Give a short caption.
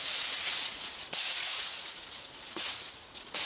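Dry brush rustling and crackling as branches are pulled and bent in a pile of dead twigs and leaves, with several sharp cracks of breaking wood.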